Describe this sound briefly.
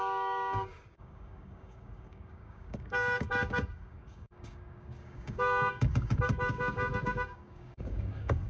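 Volvo car horns sounding, two-note.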